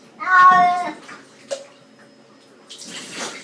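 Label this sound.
cat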